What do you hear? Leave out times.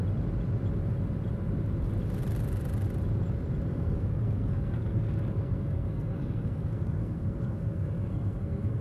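Jet airliner's engines at takeoff thrust, heard from inside the cabin: a loud, steady low rumble and roar through the takeoff roll and liftoff.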